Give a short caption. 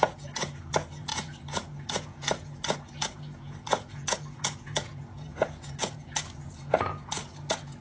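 A cleaver chopping sliced lemongrass on a wooden chopping block, a quick steady run of knocks over a low hum.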